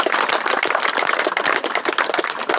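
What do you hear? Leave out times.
A group clapping.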